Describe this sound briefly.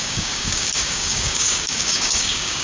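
A dog moving and sniffing through grass close by.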